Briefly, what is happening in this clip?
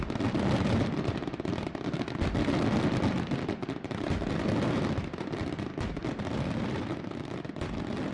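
Fireworks display in a dense, continuous barrage: aerial shells bursting one on top of another with crackling, the booms running together without a break.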